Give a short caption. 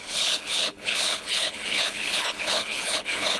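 A parting tool, ground from an old file, cutting a groove into an oak blank spinning on a wood lathe.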